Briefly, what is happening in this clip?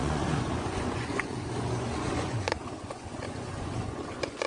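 Motor scooter engine running under way over a dirt track, its note swelling and easing with the throttle, with occasional knocks and rattles from bumps.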